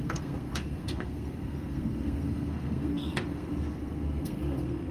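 A steady low rumble with about five light clicks of metal parts, three of them in the first second or so, as an oil pump and its drive gear are handled and fitted into an Isuzu 6BG1 diesel engine block.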